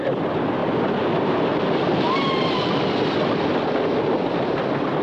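Wooden roller coaster train running along its track: a loud, steady rumble and rattle with wind rushing over the microphone, and a brief faint squeal about two seconds in.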